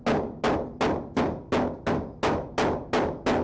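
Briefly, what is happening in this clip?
A cheap hammer beats a tacked-in steel sheet-metal patch on a car's inner wheel tub to straighten it.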